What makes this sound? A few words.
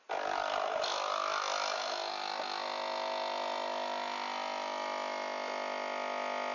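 espresso machine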